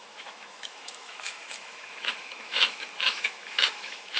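Close-up chewing of crisp salad, a run of soft crunches about twice a second in the second half.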